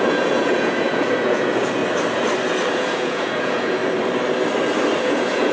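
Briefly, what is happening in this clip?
Freight cars of a manifest train, covered hoppers and tank cars, rolling past close by: a steady loud rumble of steel wheels on rail with a clickety-clack over the joints and a faint high wheel squeal.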